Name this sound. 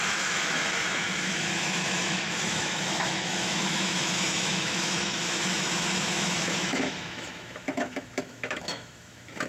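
hiss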